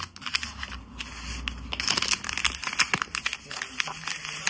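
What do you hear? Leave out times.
Kraft paper crinkling and rustling as it is folded by hand into a small envelope, with many faint quick crackles.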